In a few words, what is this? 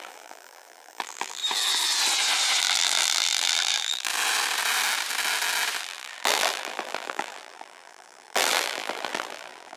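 firework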